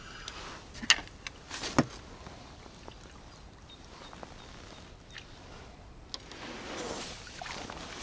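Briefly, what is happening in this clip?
Water splashing close by.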